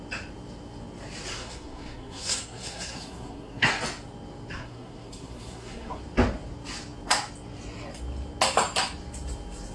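Scattered clicks, clinks and knocks of kitchen tools and utensils being handled and set down on a worktable, with a heavier thump about two-thirds through and a quick run of knocks near the end, over a faint steady hum.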